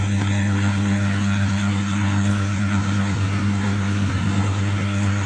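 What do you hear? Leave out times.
Steady low hum throughout, with a few faint clicks of small plastic parts and screws as a power-cord plug is taken apart with a screwdriver.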